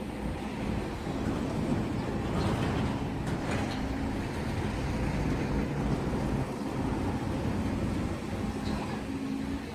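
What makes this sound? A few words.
excavator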